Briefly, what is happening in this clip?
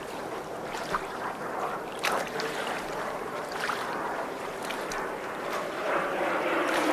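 PBY Catalina's twin radial engines running at low power while the flying boat taxis on the water, a steady distant drone with scattered sharp clicks.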